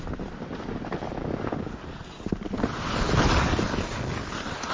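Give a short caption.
Wind buffeting the microphone of a skier moving down steep snow.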